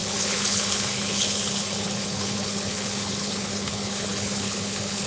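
Whole herring, floured and scored, sizzling steadily in hot oil in a frying pan as they are turned over with a spatula, under the steady low hum of a cooker extractor fan.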